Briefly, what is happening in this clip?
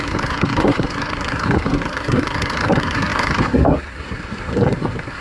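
Vintage farm tractor engines running as they pull ploughs, one working close by, with irregular low thumps throughout.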